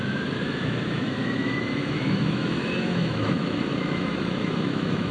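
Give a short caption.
Motorcycle engine running in slow, congested city traffic among other motorbikes and cars.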